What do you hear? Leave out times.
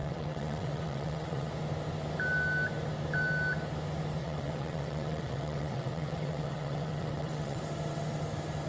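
Engine of a tracked mole plough running steadily while it pulls a length of pipe into the ground.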